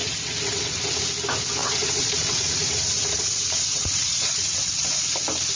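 Chopped onions and garlic sizzling in hot oil in a non-stick frying pan, stirred and scraped around with a wooden spatula, with a few light knocks of the spatula against the pan.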